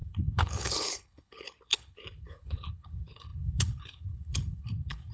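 A person biting into a raw vegetable stick loaded with chili paste and chewing it, with a loud crunch about half a second in, then crunchy chewing and sharp mouth clicks about three times a second. Wind rumbles on the microphone underneath.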